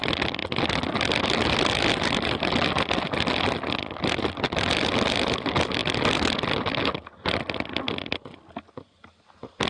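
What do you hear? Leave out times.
Wind buffeting the microphone and the rattling and tyre noise of a mountain bike riding fast over a rough forest trail, a dense rushing noise full of small knocks.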